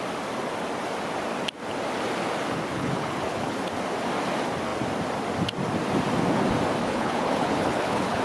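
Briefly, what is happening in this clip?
Steady rush of the River Ogmore in spate, fast brown floodwater churning over its bed, with two short clicks along the way, the first with a brief drop in level.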